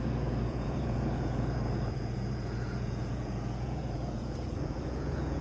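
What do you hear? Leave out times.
1966 Admiral Royal 106 Series window air conditioner running on max, heard from its outdoor end: a steady low compressor hum under the even rush of the condenser fan.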